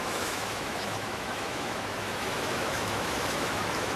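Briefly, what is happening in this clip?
Waves and surf rushing continuously, with wind buffeting the microphone and the low, steady hum of a boat engine underneath.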